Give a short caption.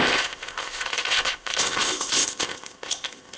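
Rustling and clattering of small objects being handled, with several sharp clicks and knocks.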